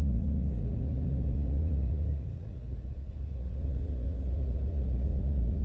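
Bus engine running as the bus drives, heard from inside the cabin: a steady low drone that eases off about two seconds in, then picks up again a second or so later.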